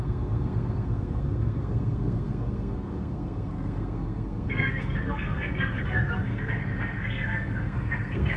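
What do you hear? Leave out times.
Diesel engine of an X73500 single-car railcar heard from inside the passenger cabin, a steady low drone as the train pulls away and gathers speed.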